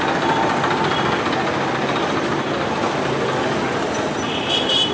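Busy street traffic: the engines of motorbikes, scooters, auto-rickshaws and a tractor run together in a steady, loud din. A brief high-pitched toot comes near the end.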